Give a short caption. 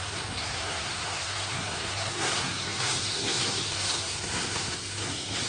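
Chicken masala frying and sizzling in the pot as a spoon stirs it, with a steady low hum underneath.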